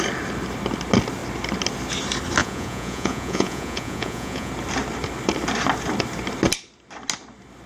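Small flat-bladed screwdriver tip clicking and scraping against the plastic housing of a TSA luggage lock while its snap tabs are pried up: scattered sharp clicks, the loudest about two-thirds of the way in.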